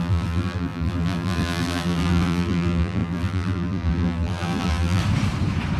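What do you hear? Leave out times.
Loaded double-stack container train passing close by: its steel wheels rumble and clatter along the rails as the well cars roll past, loud and continuous.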